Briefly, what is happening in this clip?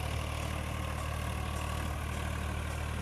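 Swaraj 855 FE tractor's three-cylinder diesel engine running steadily under load as it pulls a rotavator through flooded paddy mud.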